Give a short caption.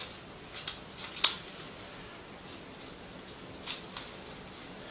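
Knife cutting the stems out of kale leaves on a cutting board: about seven short, sharp cuts and knocks, unevenly spaced, with a longer gap before the last two.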